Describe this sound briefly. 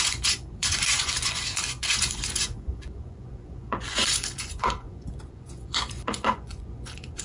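Handling noises: scattered sharp clicks and clinks of small hard objects.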